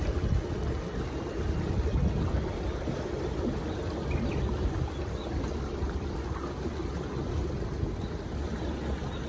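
Steady rush of water washing against a small boat's hull, with wind rumbling on the microphone.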